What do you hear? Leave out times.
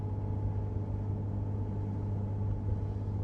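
Jeep Cherokee XJ engine and road noise heard from inside the cabin while driving: a steady low drone with tyre noise.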